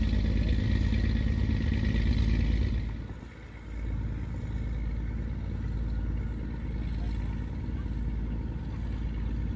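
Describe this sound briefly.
Wind buffeting the microphone on the deck of a moving cruise ship: a steady low rumble.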